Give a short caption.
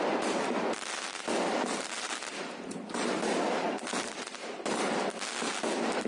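Aerial fireworks going off in quick succession: a steady run of bangs and crackling bursts.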